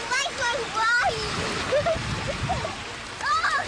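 A small child's high squeals and laughter, several times, over the steady wash of small waves and splashing in shallow sea water.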